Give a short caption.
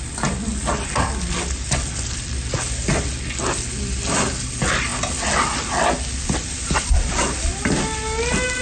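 A spatula stirring and scraping chopped spinach with gram flour in a nonstick frying pan, over a steady sizzle as the water cooks off.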